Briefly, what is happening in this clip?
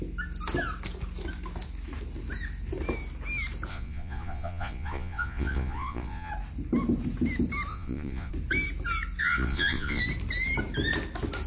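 Miniature dachshund puppies yipping and whining in short, high-pitched squeaks as they play together.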